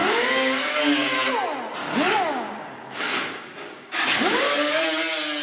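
Air-powered right-angle die grinder with a small abrasive disc cleaning up sheet-metal edges to bare steel before welding. Its whine rises as it spins up, runs about a second and a half and falls away, gives a couple of short blips, then spins up again about three and a half seconds in and winds down near the end, with a hiss throughout.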